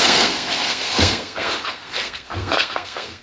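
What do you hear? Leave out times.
Rustling and irregular light knocks of someone rummaging through belongings, searching for something.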